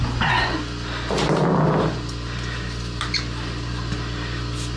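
Sewer inspection camera's push cable being handled at a floor cleanout, scraping and rustling, with one louder scrape about one and a half seconds in and a couple of light clicks near the middle, over a steady low hum.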